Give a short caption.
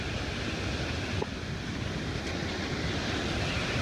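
Steady rushing of a whitewater rapid pouring through a narrow rock gorge.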